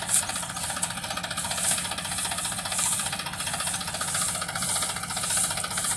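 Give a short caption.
Sonalika DI 35 tractor's three-cylinder diesel engine running hard and knocking steadily under heavy load, hauling a loaded sand trolley up a slope. Sharp clicks stand out above it now and then.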